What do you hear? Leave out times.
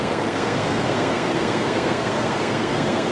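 Steady noise of a JR EF510 electric locomotive's cooling blowers running while it stands at the platform, even and unchanging.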